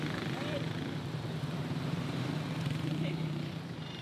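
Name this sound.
car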